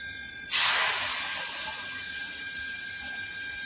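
Batter-coated achu murukku (rose cookie) iron plunged into hot oil: a sudden loud sizzle about a second in that eases into a steady frying sizzle as the batter cooks.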